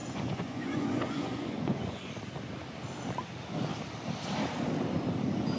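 Busy motorbike traffic heard while riding on a motorbike: scooter engines and road noise in a steady mix.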